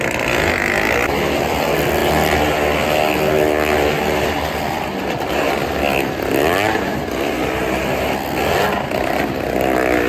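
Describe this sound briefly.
A motorcycle and a small hatchback car running hard as they circle the vertical wooden wall of a well-of-death pit.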